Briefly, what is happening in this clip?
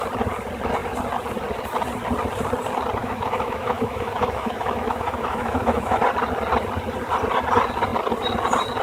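A swarm of honey bees in flight, a steady, faint buzzing hum of many wings, as the swarm gathers on and moves into a swarm trap.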